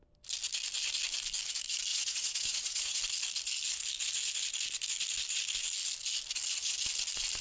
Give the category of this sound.
Sound effects > Objects / House appliances